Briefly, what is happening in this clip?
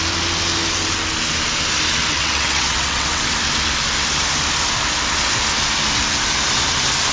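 City traffic on wet roads: a steady hiss of tyres on wet asphalt over low engine rumble.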